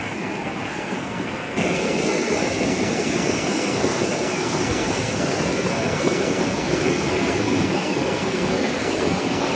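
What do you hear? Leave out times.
Water pouring out of an open dam flood gate and churning into the river below, a steady rushing noise.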